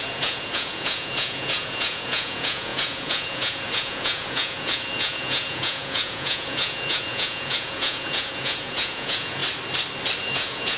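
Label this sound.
bag-making machine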